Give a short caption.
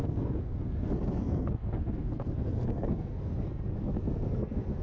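Steady wind rumble on the microphone of a roof-mounted GoPro, mixed with the running and road noise of the car transporter truck that carries it.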